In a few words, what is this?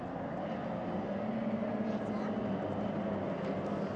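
motorboat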